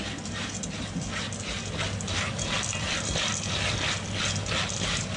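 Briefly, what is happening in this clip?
Popcorn kernels crackling and rattling in hot oil in a pot on the stove.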